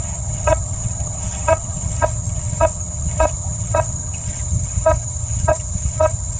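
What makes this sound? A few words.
metal detector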